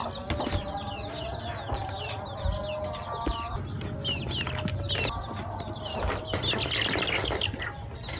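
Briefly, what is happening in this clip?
Hens clucking steadily, with many short high peeps from chicks throughout.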